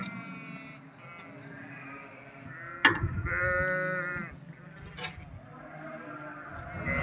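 Livestock bleating: a call near the start, a long bleat about three and a half seconds in and another near the end. Sharp knocks about three and five seconds in, the first the loudest sound.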